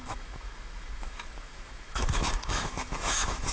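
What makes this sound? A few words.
handling noise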